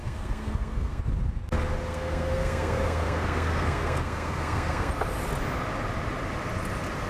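Car engine and tyre noise heard from inside a moving taxi's cabin: a steady low rumble, with a faint rising whine about one and a half seconds in.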